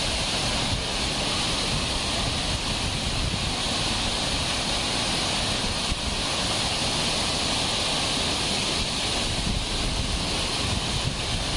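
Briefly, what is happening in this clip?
Large waterfall rushing steadily as a broad cascade pours down a sloping rock face, a continuous, even roar of falling water.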